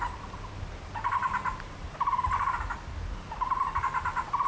小粗坑路, Xiaocukeng, Pinglin Dist. - Birdsong
Birdsong
Zoom H4n + Rode NT4